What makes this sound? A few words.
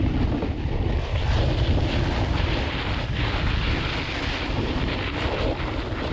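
snowboard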